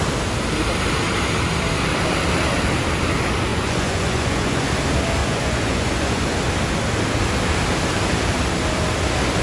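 Kicking Horse River water rushing as it pours through a narrow cut in the rock and drops into a gorge beneath a natural rock bridge: a steady, unbroken rush of whitewater.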